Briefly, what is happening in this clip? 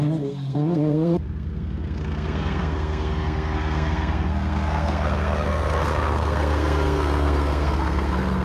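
Off-road race vehicles' engines revving up and down as they bounce through whoops on a dirt track.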